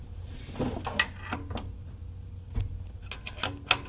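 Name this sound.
hand tools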